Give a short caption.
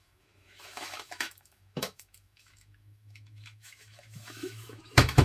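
Glass marbles clinking and rattling in a plastic tub as it is handled, with scattered small clicks.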